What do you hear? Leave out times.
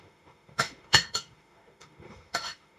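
Metal spoon and fork clinking and scraping against a ceramic plate while scooping rice, about six sharp clinks spread unevenly.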